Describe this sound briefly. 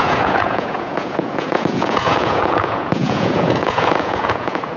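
Fireworks display.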